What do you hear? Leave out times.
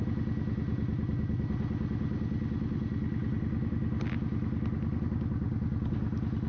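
Motorcycle engine idling at a standstill, a loud, steady and evenly pulsing idle.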